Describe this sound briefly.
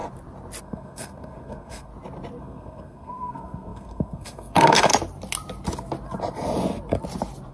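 Pen and paper sounds at a desk: faint scratching and ticking of writing on paper.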